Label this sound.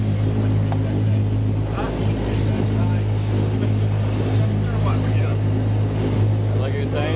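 airplane engine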